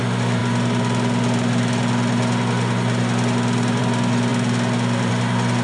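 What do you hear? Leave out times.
Milling machine running steadily with an edge finder in the spindle: an even motor hum with a faint higher whine.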